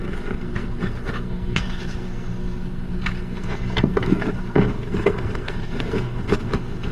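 A steady low hum, with scattered soft taps and rustles from a loose peat and tree fern substrate mix being crumbled by hand into a rock planter.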